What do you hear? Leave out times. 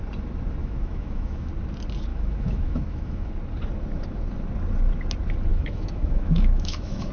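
Car cabin noise while driving slowly over a rutted, muddy dirt road: a steady low rumble of engine and tyres, with scattered knocks and rattles as the car rides over the ruts.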